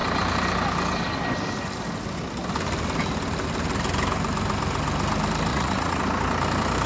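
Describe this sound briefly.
Engine of a boat-hauling winch running steadily under load as it drags a fishing boat up the beach by rope.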